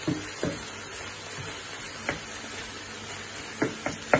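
Ground meat and onions frying with a steady low sizzle in a pan, stirred with a wooden spatula. Several short taps and scrapes of the spatula against the pan, three close together near the end.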